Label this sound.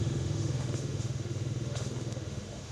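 engine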